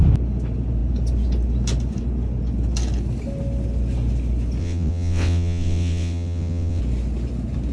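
Low rumble of a Shinkansen running, heard from inside the carriage for about a second, then the steady low hum of an N700-series Shinkansen train standing at a platform, with a few faint clicks and a short beep about three seconds in.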